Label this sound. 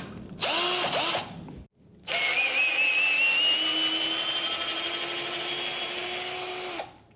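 cordless drill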